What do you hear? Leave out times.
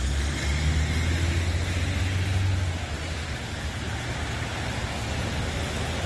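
Road traffic.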